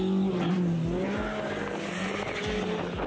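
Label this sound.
drift car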